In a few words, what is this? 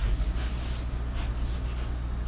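pen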